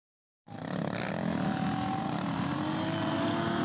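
Vehicle engine running steadily, its pitch drifting a little up and down. It cuts in abruptly under a second in, after total silence.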